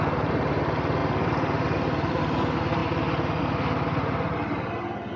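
Royal Enfield Bullet's single-cylinder engine running steadily while riding, an even, rapid thump under road and wind noise, easing off slightly near the end.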